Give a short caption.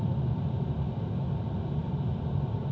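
Steady low background rumble with no change in level or pitch.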